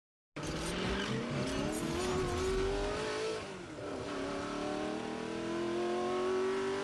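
Car engine accelerating hard, starting suddenly about half a second in: its note climbs steadily, drops at a gear change about three and a half seconds in, then climbs again.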